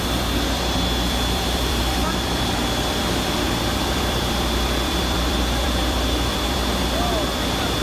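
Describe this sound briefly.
Pump machinery running loudly and steadily, with a deep hum under a dense mechanical noise.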